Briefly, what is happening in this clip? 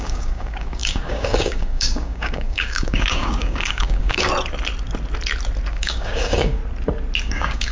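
Close-miked eating sounds: a person chewing and biting, with wet mouth noises and many quick irregular smacks as spicy Maggi noodles are eaten by hand.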